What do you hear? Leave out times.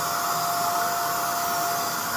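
Corded handheld electric paint sprayer spraying wall paint.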